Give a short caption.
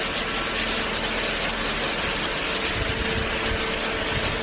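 Steady industrial machine noise of a waste-paper baling line running: the hydraulic baler's power pack and its feed conveyor, with a low hum under a dense noise.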